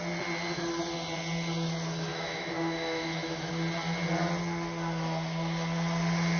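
Electric random orbital sander running steadily while it is worked across bare wooden boards: an even motor hum at one pitch over the hiss of the sanding pad on the wood.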